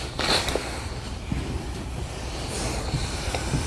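Steam iron sliding over a cotton pillowcase on an ironing board: two brief swishes, one right at the start and one about half a second in, then a soft steady hiss.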